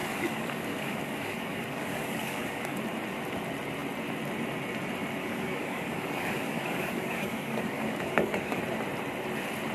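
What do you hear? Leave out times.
Onion-and-egg masala sizzling and bubbling steadily in a non-stick frying pan. A plastic spatula stirs it.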